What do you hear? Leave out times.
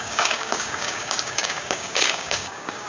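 Footsteps through leaf litter and undergrowth.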